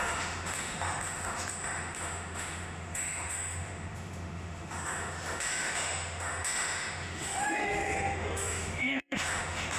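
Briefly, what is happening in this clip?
Table tennis ball clicking back and forth off paddles and the table in a running rally, in a large hall.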